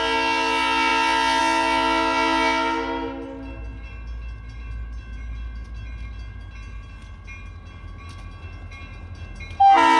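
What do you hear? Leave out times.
Diesel locomotive air horn blowing the grade-crossing signal.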